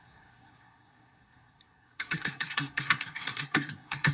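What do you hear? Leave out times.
Typing on a computer keyboard.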